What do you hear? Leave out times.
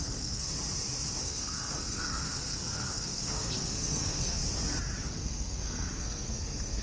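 A steady high-pitched chorus of cicadas, with several short, faint crow caws scattered through it.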